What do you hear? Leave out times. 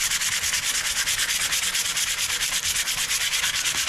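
Sandpaper rubbed by hand in rapid back-and-forth strokes on a fiberglass hatch, scrubbing off sticky leftover caulking around drilled-out hinge holes.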